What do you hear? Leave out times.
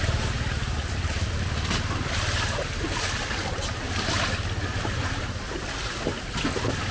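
Heavy rain falling with wind on the microphone: a steady rushing hiss with scattered sharp taps.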